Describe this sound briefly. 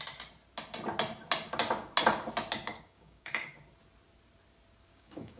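Long-handled metal spoon stirring herbs in liquid in a glass jar: rapid clinking and scraping of metal against glass, with a ringing note.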